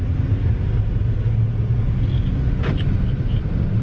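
Steady low rumble of an SUV driving, heard from inside the cabin, with a single sharp click about three seconds in.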